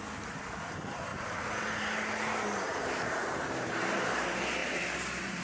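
A motor vehicle's engine runs close by, its pitch shifting now and then, over a steady rush of noise from a bicycle speeding downhill.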